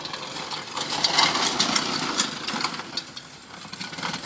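Small petrol engine of a walk-behind rotary lawn mower running steadily on a test run after a new blade and blade washer were fitted. It gets louder about a second in and eases off after about three seconds.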